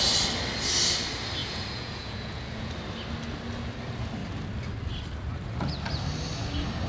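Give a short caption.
Street traffic noise.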